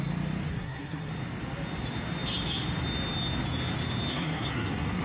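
Steady noise of busy road traffic passing, with a brief high-pitched sound about two and a half seconds in.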